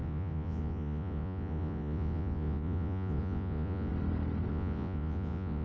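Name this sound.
vehicle engine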